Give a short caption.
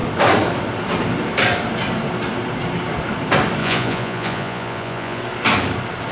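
Sheet-metal wheel-well tub being handled and set into a pickup's steel bed: a series of separate metal clanks and knocks.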